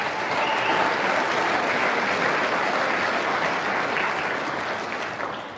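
Audience applause, a steady round of clapping that dies away over the last second or so.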